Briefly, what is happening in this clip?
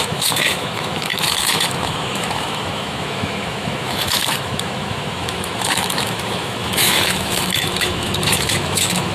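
Plastic pens and stationery items clicking and clattering against each other as they are handled and taken out of a pencil pouch, in several short bursts.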